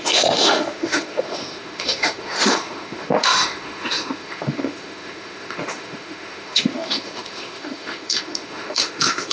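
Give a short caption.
Close-miked wet eating sounds of a person eating curry with his hand.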